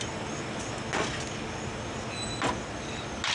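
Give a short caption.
Irregular light clicks and knocks from a dog moving with a long branch held crosswise in its mouth, with its collar tag jingling.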